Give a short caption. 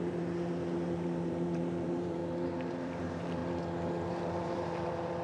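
Hidea 60 four-stroke water-jet outboard running at steady revs, driving a boat loaded with six people.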